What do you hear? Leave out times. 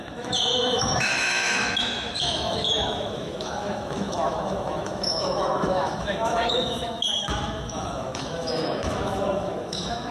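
A basketball bouncing on a hardwood gym floor during play.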